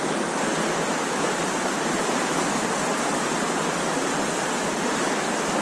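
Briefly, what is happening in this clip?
Trout stream water rushing steadily, an even hiss that does not change.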